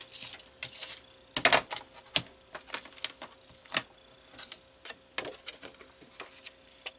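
Scattered clicks and knocks from a clear plastic stamping platform as its hinged lid is opened and closed and the card is set in place beneath it. The loudest knock comes about one and a half seconds in.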